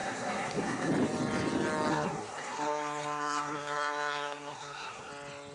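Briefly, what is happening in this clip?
RCGF 26cc single-cylinder two-stroke gasoline engine and propeller of a Seagull Models Yak-3U RC plane, running hard through aerobatics.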